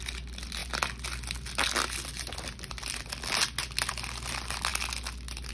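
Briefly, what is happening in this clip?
A foil-lined plastic snack wrapper being torn open and handled.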